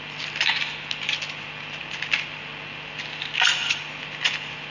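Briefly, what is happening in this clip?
Dry onion skin crackling and tearing as it is peeled by hand.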